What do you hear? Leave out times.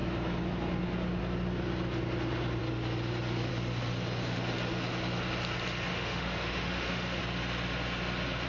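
Claas Avero 240 combine harvester's Perkins 205 hp diesel engine running steadily with a constant low hum.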